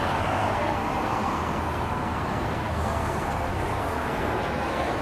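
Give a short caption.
Steady city street noise: road traffic running past at a busy intersection, an even din with no sharp sounds.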